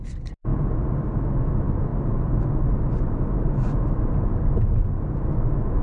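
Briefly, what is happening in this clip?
Steady road and tyre rumble inside a moving car's cabin.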